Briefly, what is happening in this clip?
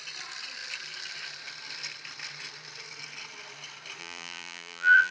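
Battery-powered toy Thomas the Tank Engine running along plastic track, its motor and gears making a steady ratcheting whirr.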